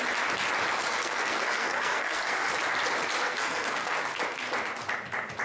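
Audience applauding: many hands clapping together, thinning out and dying away near the end.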